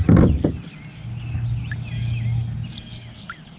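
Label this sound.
fish splash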